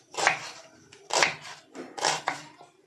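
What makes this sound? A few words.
knife chopping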